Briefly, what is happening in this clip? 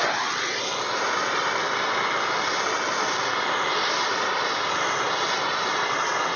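Handheld gas torch flame hissing steadily as it scorches a wooden board.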